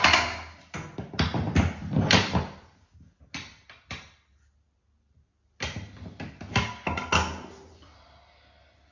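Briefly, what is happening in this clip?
A hand tool knocking, clicking and scraping against copper pipes in irregular bursts.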